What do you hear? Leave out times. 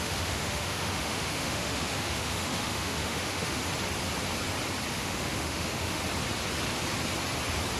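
Waterfall rushing: a steady, even roar of falling water that does not let up.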